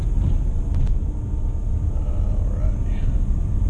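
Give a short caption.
Steady low rumble of a vehicle driving on a gravel road, engine and tyre noise heard from inside the cabin.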